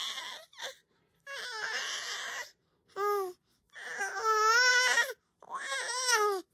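Five-month-old baby boy vocalizing in five loud, cry-like squealing calls with a wavering pitch and short pauses between them, the fourth the longest and loudest. His father says this is the baby playing with his voice, not crying.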